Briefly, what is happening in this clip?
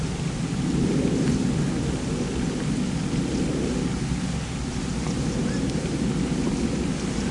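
Wind buffeting the camera microphone.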